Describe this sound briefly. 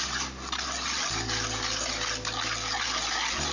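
Cake batter being stirred in a mixing bowl: a utensil scrapes and clinks against the bowl in quick continuous strokes as yogurt is worked into the batter.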